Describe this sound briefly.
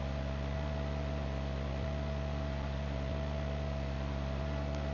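Steady drone of a news helicopter heard from the aircraft, with a low hum, a constant mid-pitched whine and even hiss.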